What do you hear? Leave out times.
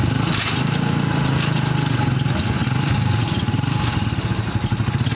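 Motorcycle-with-sidecar (tricycle) engine running steadily and loudly, with no breaks.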